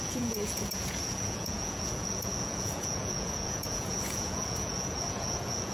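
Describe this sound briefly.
Insects chirring: a steady, high, single-pitched trill that does not let up, with a few faint clicks.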